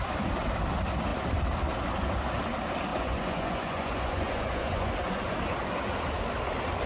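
Small waterfall and shallow stream rushing over rocks: a steady, even rush of water. Near the end it cuts suddenly to a quieter flow.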